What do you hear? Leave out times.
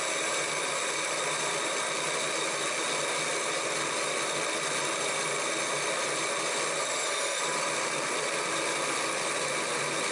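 Sieg SX2P mini mill's spindle motor running as a 3.5 mm drill bit cuts the exhaust passage into a steam engine cylinder: a steady mechanical whine with several tones.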